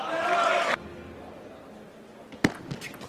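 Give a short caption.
Table tennis rallies: the ball clicks sharply off the bats and the table in quick runs of strokes. Four short bursts of shouting and cheering fall between points.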